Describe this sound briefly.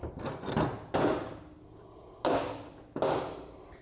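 Metal hand tools (screwdrivers, pliers, wrenches) clattering on a diamond-plate metal tabletop.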